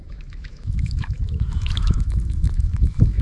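Shallow water and wet mud sloshing and trickling, with a low rumble and scattered clicks starting about half a second in.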